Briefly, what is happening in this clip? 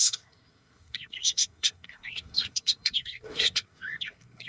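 Budgerigars chirping and chattering.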